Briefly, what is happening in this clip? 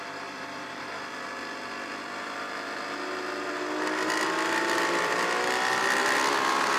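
Ducati 1098's L-twin engine at speed, heard onboard.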